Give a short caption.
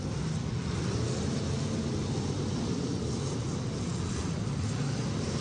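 Several demolition derby cars' engines running hard together, their pitch rising and falling as the drivers rev and back into one another, with occasional crunches of cars colliding.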